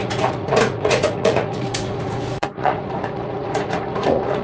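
Small screwdriver turning out tiny screws in a nettop's plastic case and motherboard: an irregular run of small clicks and scrapes.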